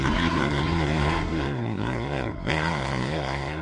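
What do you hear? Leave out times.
Hillclimb motorcycle engine at full throttle up a steep dirt hill.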